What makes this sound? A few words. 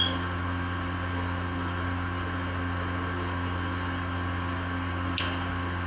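hum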